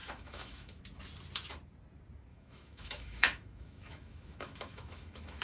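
A small cardboard box being opened and its contents handled: faint rustling and light scrapes, with one sharper click a little under three and a half seconds in.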